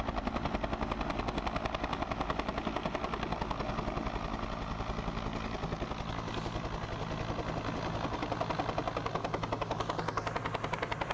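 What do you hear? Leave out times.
Bell UH-1 Huey helicopter's two-blade main rotor beating fast and steadily, with its turbine engine running, as it flies in, hovers low and sets down.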